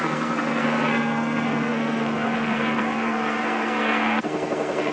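Bell 47 helicopter's engine and rotor running steadily in flight, a continuous drone with a strong low hum. About four and a half seconds in, the tone changes abruptly to a slightly higher hum.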